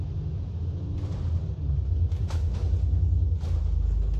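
ADL Enviro 400 double-decker bus heard from on board while driving: a steady low engine and road rumble, broken by several sharp rattles.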